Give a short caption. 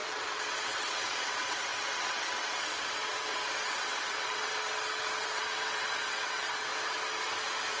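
Electric belt sander running steadily at full speed, an even motor whine over the hiss of the belt.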